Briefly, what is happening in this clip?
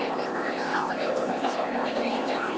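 Large crowd chattering, many voices talking over one another at a steady level.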